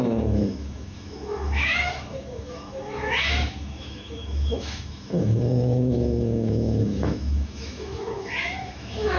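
Calico Persian cat in heat yowling: several short calls, the first sliding down steeply, and one long, low, drawn-out yowl about halfway through, the calling of a female in heat. Soft low thumps about once a second come from a hand patting her rump.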